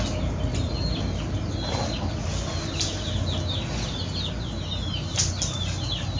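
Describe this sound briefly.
Knife and fork working a roasted pig head on a steel tray, with scattered sharp clicks of the cutlery against the metal. Birds chirp in the background.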